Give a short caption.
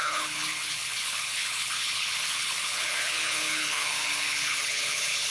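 A man making drawn-out wordless 'hmm' hums while trying to recall what to say.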